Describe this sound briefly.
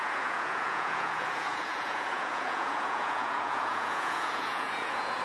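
Steady road traffic noise from buses and cars crossing the bridge.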